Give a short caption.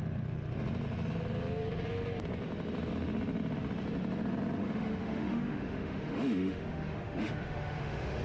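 Yamaha dirt bike engine running under way, the revs rising and falling as it is ridden through the gears, with other motorbikes and quads running close by.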